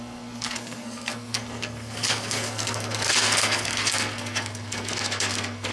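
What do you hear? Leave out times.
Masking paper crinkling and rustling as it is handled and pressed down over a surface, with masking tape being pulled and torn.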